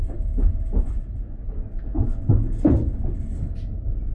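Sleeper train running on the rails, heard from inside the compartment: a steady low rumble with irregular knocks and rattles.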